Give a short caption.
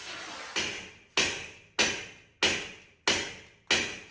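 Compressed air hissing steadily from an air-hose tool worked at a truck's rear differential housing.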